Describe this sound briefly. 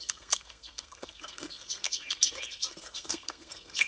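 Close-miked chewing of crisp stir-fried vegetables, with many quick, sharp crunches and wet mouth clicks running on without a break.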